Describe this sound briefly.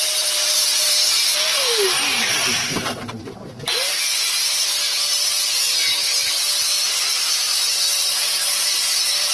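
Corded angle grinder grinding rust off a steel bus-tailgate frame: a harsh scraping grind over the motor's steady whine, which dips each time the tool is pressed into the metal.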